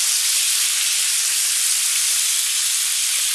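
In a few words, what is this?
frying pan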